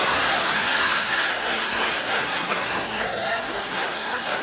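Theatre audience laughing after a punchline, the laughter slowly dying down.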